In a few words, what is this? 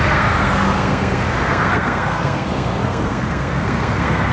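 car engine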